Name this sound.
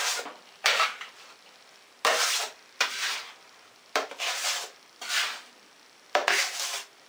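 trowel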